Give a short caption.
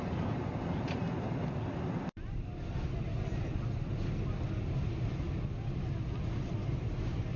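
Steady low rumble of an airliner cabin in flight, the jet engines and airflow heard from inside, broken off abruptly several times where short clips are cut together.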